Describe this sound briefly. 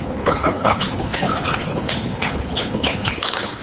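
A man chewing meat and sausage with his mouth full: wet smacking and rapid clicks of lips and tongue throughout.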